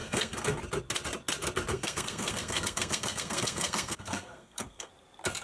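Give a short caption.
Manual typewriter being typed on.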